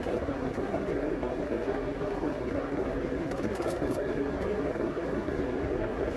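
Steady low noise of a car idling, heard from inside the cabin, with a few faint clicks about three and a half seconds in.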